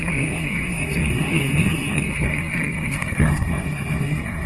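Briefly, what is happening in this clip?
Water and wind rushing past a windsurf board under sail, picked up by a camera on the rig.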